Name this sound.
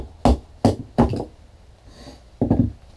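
knife batoning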